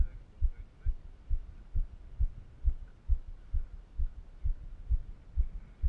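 Steady low thumping, about two beats a second, picked up by a body-worn action camera.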